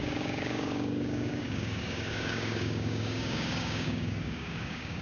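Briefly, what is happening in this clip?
A procession of large cruiser and touring motorcycles riding past one after another, their engines swelling and fading as each bike goes by, with engine pitch gliding up and down as the riders work the throttle.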